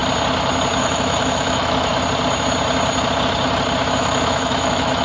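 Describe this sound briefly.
2020 Mack MP8 13-litre inline-six diesel engine idling steadily, with a thin high whine over it.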